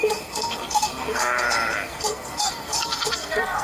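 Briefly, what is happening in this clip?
A grazing flock of sheep and goats bleating: several quavering bleats.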